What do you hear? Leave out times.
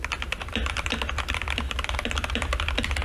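Fast typing on an Anne Pro 2 60% mechanical keyboard with lubed and filmed Gateron Red linear switches, a stock steel plate, stock PBT keycaps, and tape and case-foam mods.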